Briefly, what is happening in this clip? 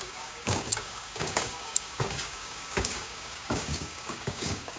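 Footsteps climbing a flight of stairs.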